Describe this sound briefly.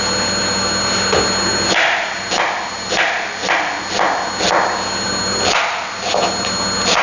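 Sharp knife finely chopping an onion.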